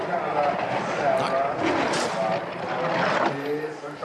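A skeleton sled's steel runners running fast down an ice track as it passes, with voices shouting over it.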